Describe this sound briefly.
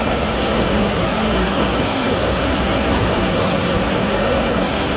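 Steady running of heavy concrete-plant machinery: a ready-mix truck's diesel engine and turning drum beside the batch plant's rotating central mixer drum, an even mechanical drone at a constant level.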